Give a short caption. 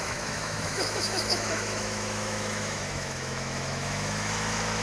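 Garden tractor engine running and revving up and down as it is driven hard.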